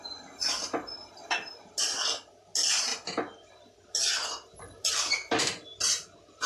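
Metal spatula scraping and clinking against a metal kadhai while stirring a thick mixture of chopped vegetables in sauce: an irregular run of short strokes, about two a second.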